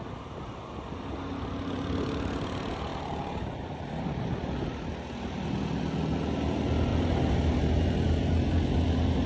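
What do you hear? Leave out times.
Motor scooter engine running with road and wind noise while riding in traffic.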